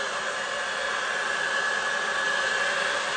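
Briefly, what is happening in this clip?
Black & Decker heat gun blowing steadily: rushing hot air over a steady high whine from its fan.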